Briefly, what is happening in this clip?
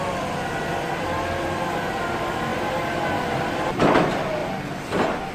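Bauer BG 20 H rotary pile-boring rig running steadily: diesel engine and hydraulics with a wavering whine.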